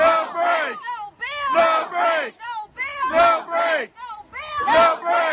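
A woman shouting a rhythmic protest chant with a crowd, the same short phrase repeated about every second and a half.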